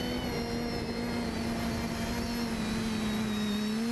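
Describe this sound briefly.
TBS Discovery Pro quadcopter's TBS 1000KV brushless motors and propellers whining steadily in fast, low flight, heard through the onboard camera.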